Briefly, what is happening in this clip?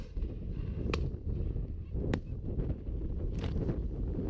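Wind buffeting an action-camera microphone: a loud, steady low rumble.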